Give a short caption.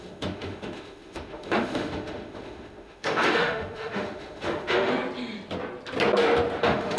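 Table football being played: bursts of sharp knocks and rattles from the ball striking the plastic players and table, with the rods being worked between them.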